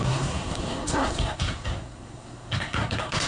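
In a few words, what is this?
computer keyboard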